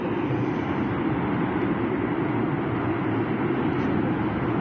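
Fire from a ruptured, worn-out oil transmission pipeline burning with a steady, deep roar, without pauses.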